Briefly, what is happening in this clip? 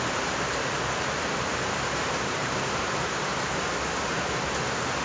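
Electric fan running, a steady even rushing hiss with no change.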